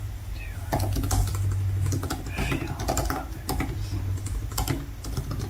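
Fingers typing on a laptop keyboard: a faint, irregular run of quick key clicks.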